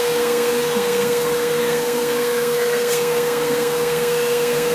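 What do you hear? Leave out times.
A steady, unchanging pure tone a little under 500 Hz, like an electrical whine, over faint background hiss.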